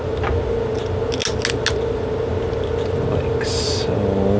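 Four quick, sharp clicks of metal tweezers against a MacBook Pro's internals as a cable is laid in place, over a steady hum. A brief hiss follows about three and a half seconds in.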